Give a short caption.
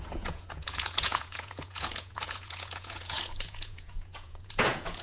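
Foil wrapper of a football trading-card pack crinkling and tearing as it is pulled open by hand.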